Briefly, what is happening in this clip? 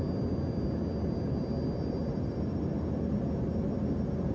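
Steady cabin noise of an Embraer ERJ-145 regional jet, its rear-mounted Rolls-Royce AE 3007 turbofans running with a deep hum and faint high whining tones.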